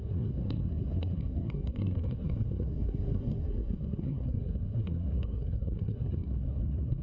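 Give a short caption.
Steady low rumble of rushing air buffeting the microphone of a camera mounted on a hang glider's wing in flight.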